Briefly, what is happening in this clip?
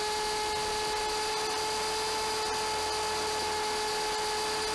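Electric RC helicopter's motor and gear drive whining as the rotor spools up.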